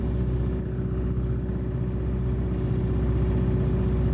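An engine running at a steady idle, with an even hum that does not change.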